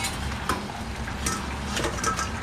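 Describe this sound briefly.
Deep-fryer oil bubbling and sizzling around baskets of chicken wings over a steady low machine hum, with a few scattered metal clinks as a fryer basket is lifted out and the wings are tipped into a steel bowl.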